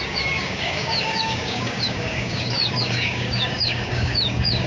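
Birds chirping: many short, high, falling chirps, several a second, over a faint low steady hum.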